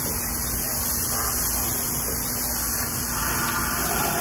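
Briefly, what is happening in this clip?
Garden hose spray nozzle hissing steadily as water is sprayed onto a wooden fence, rinsing off a chemical wood cleaner.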